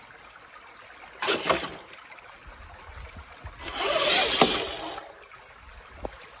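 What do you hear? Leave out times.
Shallow creek water trickling steadily while a radio-controlled rock crawler drives through it, with a few louder bursts of splashing and rushing noise.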